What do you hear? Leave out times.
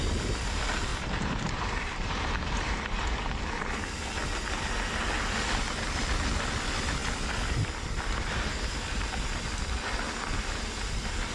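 Mountain bike being ridden on a desert trail.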